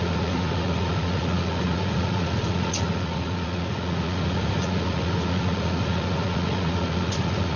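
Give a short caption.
Steady low machine hum with an even drone and overtones, unchanging throughout, with a few faint sharp clicks scattered through it.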